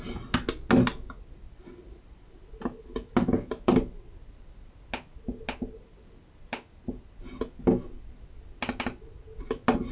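Computer mouse buttons clicking in irregular single and double clicks, with the loudest about a second in.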